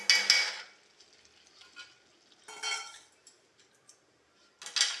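Flat steel spatula scraping and clinking against a metal kadhai while stirring cooked okra: three short scrapes, about a second in, near the middle and at the end.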